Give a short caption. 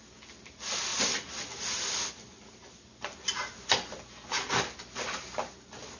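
Cardboard box and packaging rustling and scraping.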